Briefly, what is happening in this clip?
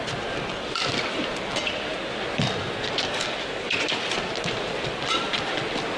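Badminton rally.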